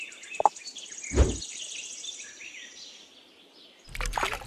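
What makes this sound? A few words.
cow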